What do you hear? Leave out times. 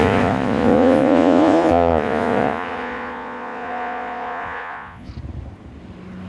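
Audi RS 4 Avant Competition Plus's 2.9-litre twin-turbo V6 pulling hard through the gears with the RS sports exhaust plus. The pitch climbs and falls back sharply at each upshift, several times, with sharp cracks on the shifts.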